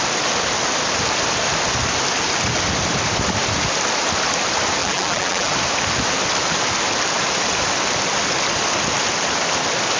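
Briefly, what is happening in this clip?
Shallow rocky mountain stream running over boulders and cobbles: a steady, even rush of water.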